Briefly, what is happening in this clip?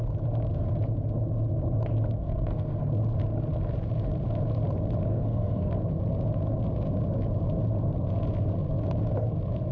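Bicycle riding along a track: a steady loud rumble of wind and tyres, with many small rattles and clicks.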